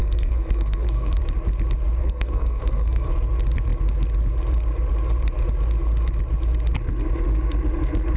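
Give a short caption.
Road bike riding on a wet asphalt path, heard through a camera clamped to the handlebars: a loud, steady low rumble of wind and road vibration, with scattered short knocks from bumps in the surface.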